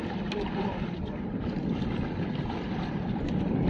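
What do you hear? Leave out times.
Steady wind and water noise on a small fishing bangka at sea, with a few faint clicks.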